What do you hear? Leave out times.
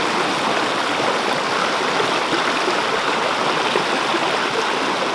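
Water rushing and splashing over rocks in a small stream cascade: a steady rush of water noise.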